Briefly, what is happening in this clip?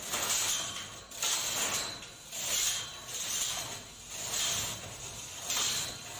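Manual chain hoist being worked by hand.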